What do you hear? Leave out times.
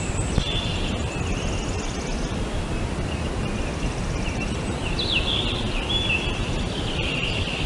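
Small forest birds singing in short, high chirping phrases over a steady hiss.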